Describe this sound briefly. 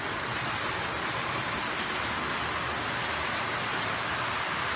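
O gauge model trains running on the layout's track: a steady rolling noise of metal wheels on rail and the locomotives' motors, without a break.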